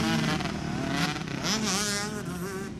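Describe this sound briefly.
Motocross dirt bike engines revving hard and dropping back again and again, several at once, as the bikes spin their rear wheels through deep mud.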